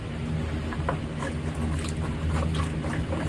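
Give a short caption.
A wooden spatula scraping and stirring along the bottom of a stainless steel pot of beef and vegetables in red wine, a run of irregular scratchy scrapes and clicks. This keeps the flour-thickened sauce from scorching on the pot bottom. A steady low hum runs underneath.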